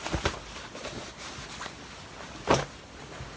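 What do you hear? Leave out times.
Denim jeans handled and folded by hand: faint cloth rustling with scattered soft knocks.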